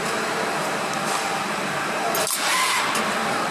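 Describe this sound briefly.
Automatic CNC screwdriver-bit making machine running while it machines a long Phillips bit, with a steady mechanical whine.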